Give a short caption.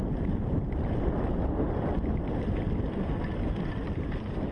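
Steady wind rush on an action camera's microphone, mixed with the rumble of a mountain bike's tyres rolling over a dirt trail.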